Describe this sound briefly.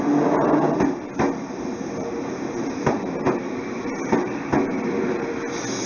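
Nankai 2000 series electric train rolling past.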